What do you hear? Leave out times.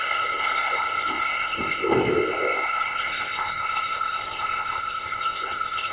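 Raw chicken pieces sizzling in hot groundnut oil in a pressure cooker, a steady crackling hiss that slowly fades as the pan cools with the added meat.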